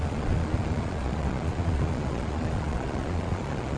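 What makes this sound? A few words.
waterfall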